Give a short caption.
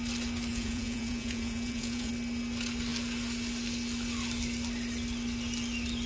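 Sausage patties sizzling on a hot Blackstone flat-top griddle as they are pressed flat under parchment paper.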